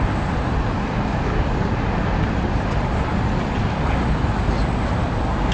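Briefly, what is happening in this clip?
Steady city background noise: a low, even rumble of distant traffic.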